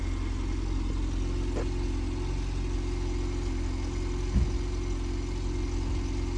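Skoda Favorit's 1.3-litre four-cylinder petrol engine idling steadily, heard through the open door. One short low thump about four seconds in.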